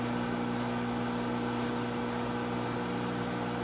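Over-the-range microwave oven running with a steady hum.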